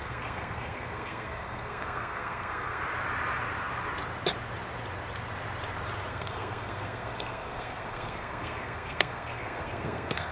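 Steady outdoor background noise with a low hum, broken by two sharp small metal clicks, about four and a half and nine and a half seconds in, as a steel pick seats the trigger spring into its notch on a Martini-Henry rifle's trigger.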